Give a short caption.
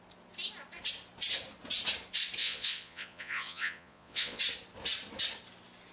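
Budgerigar chattering.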